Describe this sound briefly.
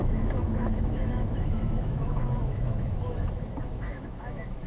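Car-interior noise while driving.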